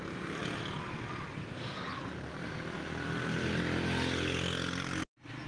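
Busy road traffic: cars and motorcycles passing close by. In the second half one vehicle's engine grows louder as it comes nearer, then the sound cuts off suddenly near the end.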